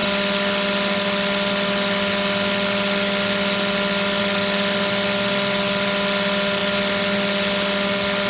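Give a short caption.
Steady electrical hum made of several fixed tones, over a constant hiss, unchanging throughout: background noise of the nest-box webcam's audio feed.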